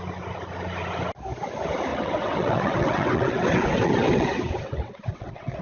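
Small ocean waves breaking and washing up a sandy beach, the rush swelling to its loudest about four seconds in and dying away about a second later. Before that, about a second and a half of steady low hum that cuts off abruptly.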